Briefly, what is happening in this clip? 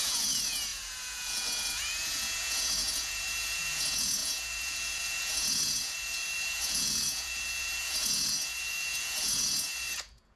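Cordless drill spinning a brake-cylinder hone inside the oiled bore of a small two-stroke scooter cylinder.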